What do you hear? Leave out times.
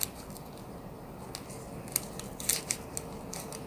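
Scattered sharp clicks and crackles as a hand presses and pulls apart baked cinnamon rolls on a tray lined with baking paper, with the crisp tops and the paper crackling under the fingers.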